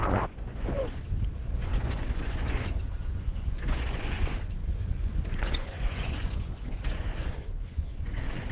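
Downhill mountain bike running fast down a dirt trail: steady wind rumble on the camera mic, with tyres scrubbing through the dirt in surges and the chain and frame rattling and clicking over bumps.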